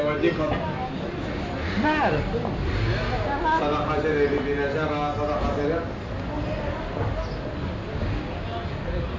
Le Passage, Tunis, Tunesien - tunis, ticket seller
At the entrance of the shopping mall. The sound of the voice of a ticket seller.
international city scapes - social ambiences and topographic field recordings
2 May, ~18:00